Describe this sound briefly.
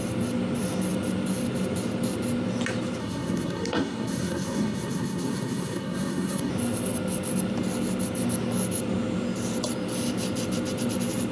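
Electric nail drill running steadily, its small diamond bit (a mini bat bit, set to about 5 to 6) rubbing and grinding away loose cuticle skin. A few sharp clicks are heard.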